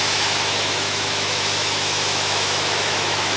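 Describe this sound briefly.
Pressure washer jetting water onto a rug: a steady hiss of the spray over a steady low hum from the machine.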